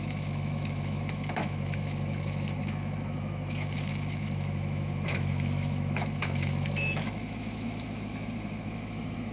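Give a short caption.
Diesel engines of a JCB 3DX backhoe loader and a John Deere tractor running steadily.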